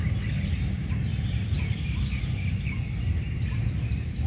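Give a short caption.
Small birds chirping over a steady low background rumble.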